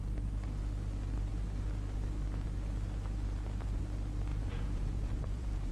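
Steady low hum and hiss of an early-1930s optical film soundtrack, with faint scattered crackles.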